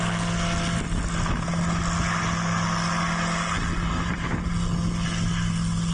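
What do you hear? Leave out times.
Homebuilt single-seat helicopter's engine and rotors running steadily at flight power as it hovers just off the ground.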